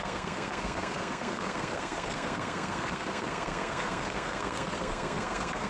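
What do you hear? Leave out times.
Steady rain falling on wet ground.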